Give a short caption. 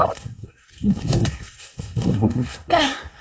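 A boy's wordless exclamations and breathing while jumping on a trampoline.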